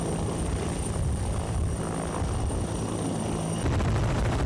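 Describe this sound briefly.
TAI/AgustaWestland T129 ATAK attack helicopter's rotor and twin turboshaft engines running in flight.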